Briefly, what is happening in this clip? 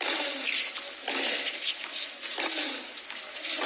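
Tennis rally on a hard court.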